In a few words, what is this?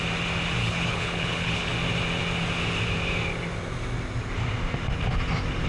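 boat engine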